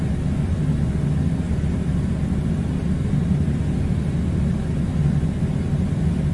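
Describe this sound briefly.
Air conditioner running: a steady low rumble that does not change.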